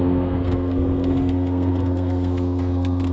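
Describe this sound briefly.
A boat's outboard motor running at a steady low idle, with light clicks and rattles over it.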